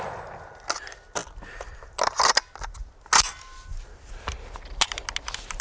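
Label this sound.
shotgun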